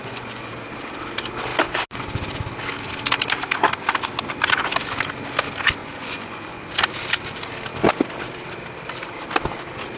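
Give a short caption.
Irregular crinkling, crackling and clicking of a plastic-film solder-paste stencil and a paper towel as they are handled, peeled and wiped on a countertop.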